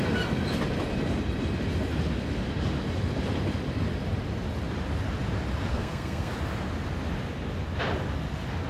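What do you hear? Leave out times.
Freight cars rolling over a grade crossing and away, wheels clacking over the rail joints.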